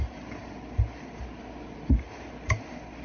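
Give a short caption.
Wooden rolling pin being rolled back and forth over sugar-coated puff pastry on a silicone mat, giving irregular soft thumps and light clicks as it is pressed and turned.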